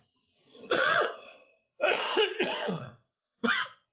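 A person coughing: a loud cough with a sudden onset about a second in, followed by more short coughing and throat-clearing sounds.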